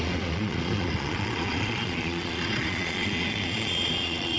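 Diesel bus engine running as the bus pulls away and drives past, a steady low rumble with a high whine growing stronger in the second half.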